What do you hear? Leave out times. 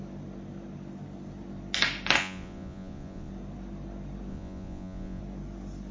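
Handheld lighter being struck.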